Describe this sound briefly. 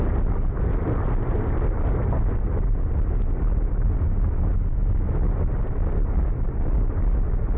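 Loud, deep, continuous rumble of a volcanic eruption, steady throughout with no distinct blasts.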